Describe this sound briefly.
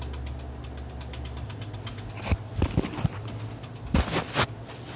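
Scattered light knocks, taps and rustles of toys and the phone being handled.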